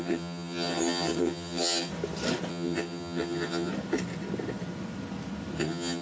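Scattered small clicks and taps of a precision screwdriver and the plastic parts of a Samsung Galaxy A12 being handled during disassembly, with a cluster of louder clicks and a brief scrape about two seconds in.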